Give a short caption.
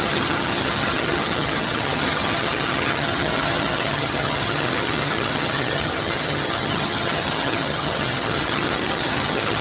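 Steady rushing hiss of compressed air with a faint steady hum, from a gravity-feed paint spray gun and the paint booth's air system while a motorcycle fuel tank is being sprayed.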